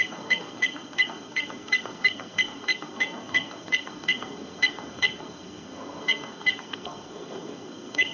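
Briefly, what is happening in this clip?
SJCAM 5000x Elite action camera beeping at each button press as its setup menu is scrolled: two single beeps.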